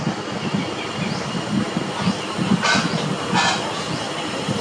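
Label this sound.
puppy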